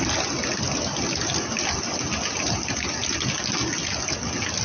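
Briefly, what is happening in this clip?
Steady rain falling through trees.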